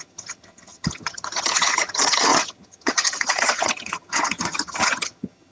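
Foil trading-card pack wrappers crinkling as packs are handled and opened, in two long stretches of crackling broken by a short pause.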